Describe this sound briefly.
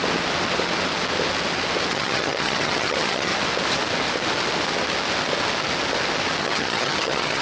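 Rain falling on the fabric roof of an inflatable tent, heard from inside.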